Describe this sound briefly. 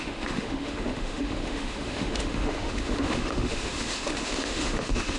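Yeti SB115 mountain bike rolling along a dirt trail covered in dry leaves: continuous tyre and leaf noise with frequent small rattles and knocks from the bike over roots and rocks.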